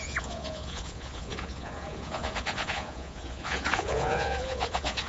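Domestic geese and goslings calling softly as they feed: a short rising peep near the start and a lower call about three and a half seconds in, over many sharp clicks of bills pecking feed from the bowls.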